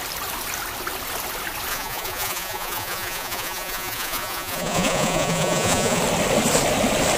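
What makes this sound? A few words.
stream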